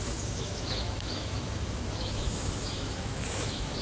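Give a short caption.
Outdoor garden ambience: small birds chirping in short, high calls scattered throughout, over a steady low rumble.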